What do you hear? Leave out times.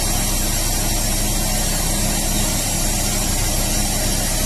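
Car carrier truck's diesel engine and hydraulics running steadily, a hum with a loud hiss, as the deck slide is worked from its button switch.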